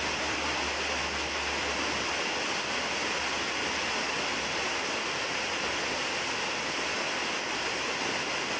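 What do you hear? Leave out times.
Waterfall pouring down a rock face close by: a steady, loud rush of falling water.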